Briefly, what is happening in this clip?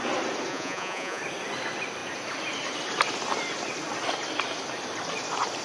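Forest ambience: a steady hiss of background noise with scattered short chirps and a few sharp clicks.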